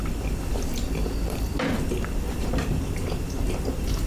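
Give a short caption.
A man chewing a mouthful of chicken in masala curry, with soft wet mouth sounds and a few sharp clicks.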